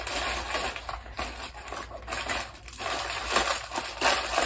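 White packaging being torn and crumpled open by hand: an irregular crinkling and rustling with a few short pauses.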